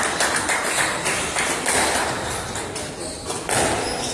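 Squash rally: the ball being struck by rackets and rebounding off the court walls, with a sharp crack about every two seconds echoing around the court and smaller taps between.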